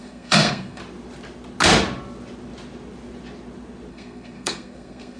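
A microwave oven being loaded and shut: a knock, then the door slamming closed with a sharp clunk, the loudest sound. A single light click from the keypad follows near the end.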